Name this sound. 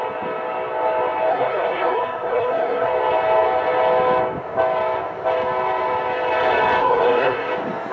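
train horn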